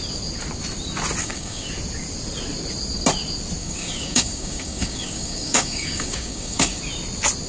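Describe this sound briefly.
Steady high chirring of an insect chorus.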